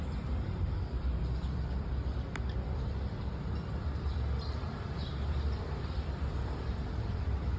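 Steady low outdoor background rumble, with one sharp click about two and a half seconds in and a few faint high chirps a little past the middle.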